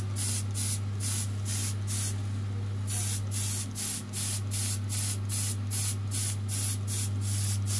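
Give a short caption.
Paint spray hissing steadily onto small silver-painted model parts.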